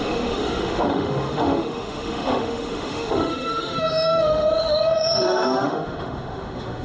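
New York City subway R160 train pulling into the station and slowing: wheels clacking over rail joints and squealing early on the rails, then the traction motors' whine falling in pitch as the train brakes, with one sharp knock near the end.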